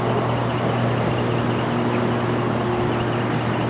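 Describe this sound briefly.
Steady rushing hiss of high-pressure water gushing from a fire hydrant broken off by a car, heard from far off.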